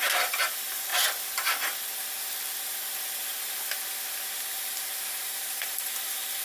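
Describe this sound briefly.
Potatoes sizzling in hot oil in a cast iron skillet, with metal tongs clicking and scraping against the iron as the pieces are turned.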